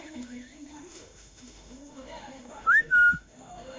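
A short, loud two-part whistle about three seconds in, a quick rising note followed by a briefly held lower one, over faint background voices.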